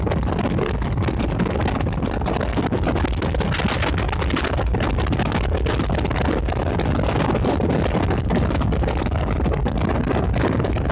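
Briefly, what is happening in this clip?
Steady road noise and rushing wind from a car travelling at highway speed, with a heavy low rumble.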